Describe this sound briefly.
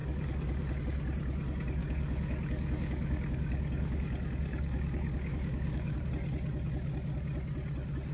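Volvo Penta 8.1-litre V8 marine engine running steadily on a test stand during its test run after a complete overhaul.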